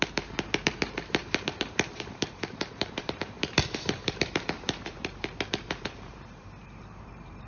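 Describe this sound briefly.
Brothers Pyrotechnics 'The Rival' roman candle combination barrage firing.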